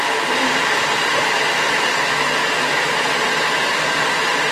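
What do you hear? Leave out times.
Bee vacuum running steadily, a continuous motor whine and rush of air.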